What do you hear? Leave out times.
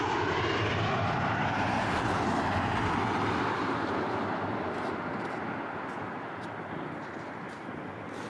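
Airbus A321 jet airliner on final approach passing low overhead.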